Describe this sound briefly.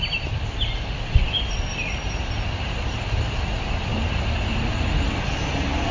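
Backyard ambience.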